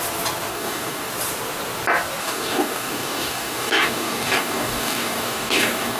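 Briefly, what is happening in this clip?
Metal spoon stirring a bowl of chopped pata and onion and knocking against the plastic bowl: about seven faint, sharp clicks.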